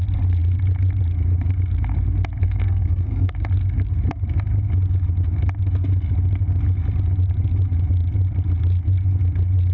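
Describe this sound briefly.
Bicycle riding noise picked up by a seat-post-mounted GoPro Hero 2: a steady, loud low rumble of wind and frame vibration as the bike rolls along a wooden boardwalk, with faint rapid ticks over it.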